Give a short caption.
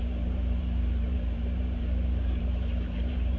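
A steady low hum that does not change, with a few faint, very short high bird chirps above it.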